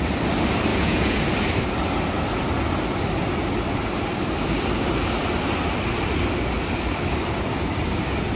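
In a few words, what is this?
ocean waves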